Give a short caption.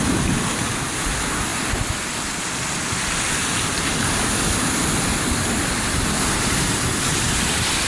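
Mediterranean surf breaking and washing over flat shoreline rocks: a steady rush of foaming water.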